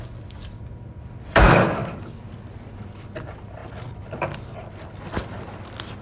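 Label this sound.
meat cleaver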